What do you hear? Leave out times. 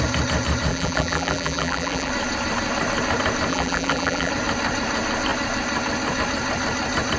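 Mini lathe running, with its spindle and rear change gears turning: a steady motor whine over a fast, even gear rattle.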